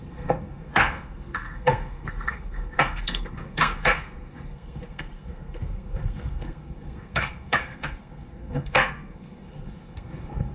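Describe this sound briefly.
Irregular sharp metallic clicks and clinks from a bank of individual throttle bodies and a hex key as the throttle linkage adjuster screws are tightened with the throttles held closed.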